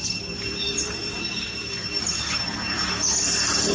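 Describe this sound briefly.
A troop of long-tailed macaques scuffling.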